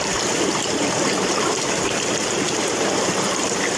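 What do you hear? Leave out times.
Spring water gushing out from beneath a boulder and rushing steadily over stones close to the microphone.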